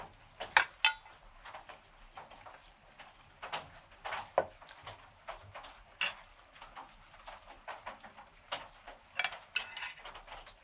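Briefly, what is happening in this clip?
Close-up eating sounds: scattered sharp clicks of chewing and smacking.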